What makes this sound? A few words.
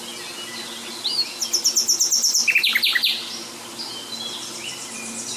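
bird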